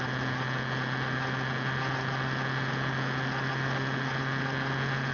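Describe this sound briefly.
Motorcycle cruising at steady highway speed: the engine's drone holds one pitch throughout, under a constant rush of wind noise.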